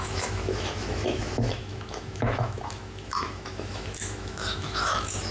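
Close-miked chewing of fries, with wet mouth noises and lip smacks, broken by a few sharp clicks about one and a half and two and a half seconds in.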